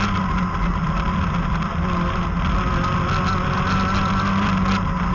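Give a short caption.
Citroën Saxo rally car's engine heard from inside the cabin, running hard at racing speed, its pitch rising and falling repeatedly as it accelerates, shifts and slows for the bends.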